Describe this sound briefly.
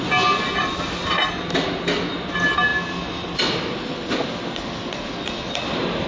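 Metal clinks and knocks from handling a large machined steel drill bit body while it is slung for lifting, some clinks ringing briefly.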